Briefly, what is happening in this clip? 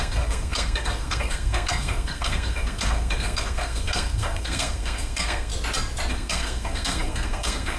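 Restored 150-year-old Ingraham pendulum wall clock ticking steadily and evenly, its rebuilt brass movement and verge escapement running.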